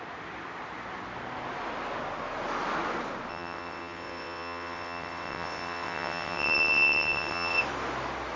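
Street traffic going by, a steady rush that swells as vehicles pass. About six and a half seconds in, a steady high-pitched beep sounds for about a second.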